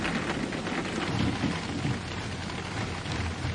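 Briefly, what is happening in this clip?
Steady rain falling.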